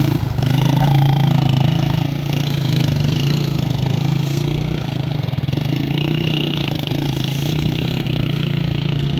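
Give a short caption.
Small motorcycle engine running steadily as the bike is ridden slowly over a rough, rocky trail. The note is unsettled.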